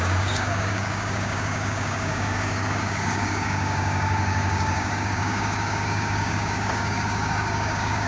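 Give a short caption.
Backhoe loader's diesel engine running steadily while the backhoe arm digs soil, its note swelling slightly a few times as the arm works, with a few faint clanks.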